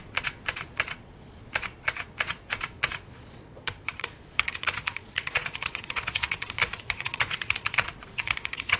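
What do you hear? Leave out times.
Typing on a bone-stock Drop Alt 65% mechanical keyboard.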